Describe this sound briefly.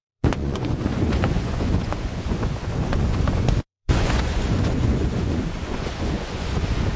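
Wind buffeting the microphone over choppy sea, with waves washing and splashing, a steady rushing noise with heavy low rumble.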